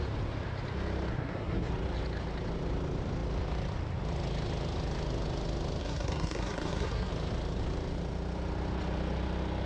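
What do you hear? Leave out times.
Racing kart engine heard onboard, running hard under load, its pitch climbing and falling repeatedly as the driver accelerates out of corners and lifts going into them.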